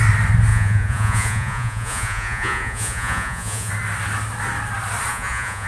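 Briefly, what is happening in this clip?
Crows cawing repeatedly in the background.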